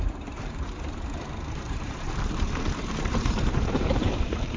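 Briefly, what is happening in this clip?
Mountain bike ridden along a dry dirt singletrack.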